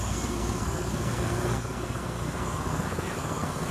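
A motor vehicle's engine running steadily, a loud low rumble that eases slightly about two seconds in. Small birds chirp high and thin over it.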